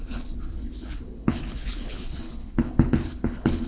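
Chalk writing on a chalkboard: faint scratching strokes as letters are written, with several sharper taps of the chalk in the second half.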